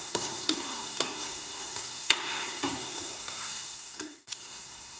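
Ground onion, chilli and mint masala paste sizzling in oil in a nonstick pan while a spatula stirs and scrapes through it, with sharp clicks of the spatula against the pan. The sound cuts out for an instant about four seconds in and comes back quieter.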